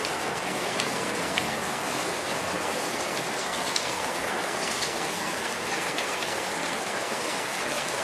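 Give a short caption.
Rain falling steadily.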